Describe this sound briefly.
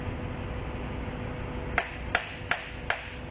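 Steady machinery hum throughout.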